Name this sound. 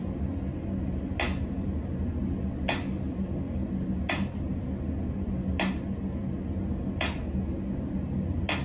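metronome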